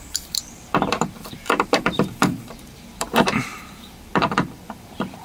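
Irregular small clicks and knocks of a BMW seatbelt's upper anchor hardware (bolt, spacer and spring washer) being handled and fitted back against the door pillar.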